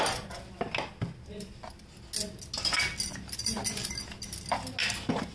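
Bangles clinking and knocking against a plate as hands sprinkle flour and press a stack of rolled dough sheets, with several sharp separate clicks and short jingles.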